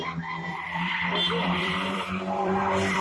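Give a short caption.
Rally car drifting, its engine held at high revs while the tyres squeal and skid on tarmac.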